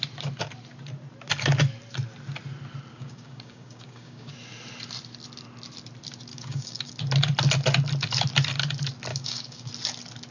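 Rapid clicking and tapping in short bursts: a brief cluster at the start, another about one and a half seconds in, and a longer run from about six and a half to nine seconds in.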